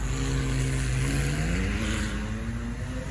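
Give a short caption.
Air-cooled Porsche 911 (993-generation) flat-six pulling away.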